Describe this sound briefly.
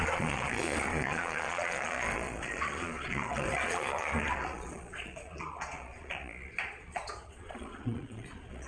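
Legs in waders wading through water on a flooded tunnel floor, sloshing and splashing in surges with the strides.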